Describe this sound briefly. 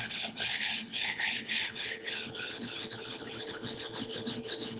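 A sharpening stone on a guided knife-sharpening system's arm rasping back and forth along the edge of a clamped chef's knife, grinding one bevel toward an apex to raise a burr.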